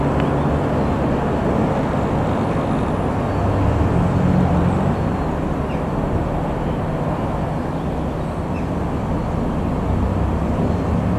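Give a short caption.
Piper PA-28-161 Warrior II's four-cylinder Lycoming piston engine and propeller droning steadily as the aircraft flies away, slowly growing fainter.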